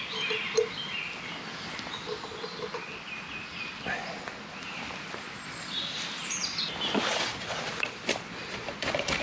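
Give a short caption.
Woodland songbirds singing short phrases of falling chirps, over a faint background hiss.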